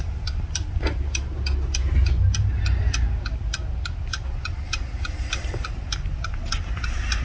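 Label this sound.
clock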